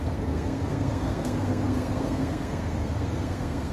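Steady low electrical and mechanical hum of a tram standing at the stop, its tone holding level throughout.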